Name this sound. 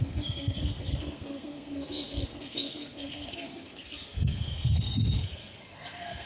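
kite hummer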